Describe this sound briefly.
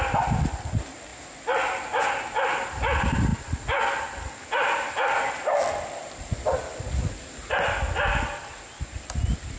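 A dog barking in repeated quick bouts of three to five barks, with low rumbling in between.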